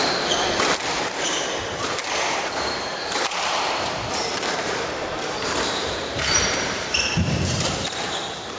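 Squash rally: the ball cracking off the walls and racquets again and again, with rubber shoe soles squeaking on the hardwood court floor. A heavier low thump comes about seven and a half seconds in.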